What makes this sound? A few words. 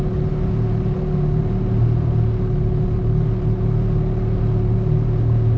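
outboard motor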